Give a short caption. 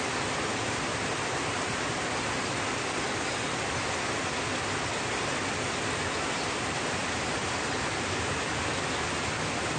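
Steady rain falling on a tin roof, an even unbroken hiss.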